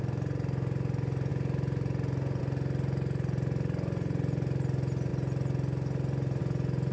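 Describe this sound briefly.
Motor of a small wooden boat running steadily at an even speed.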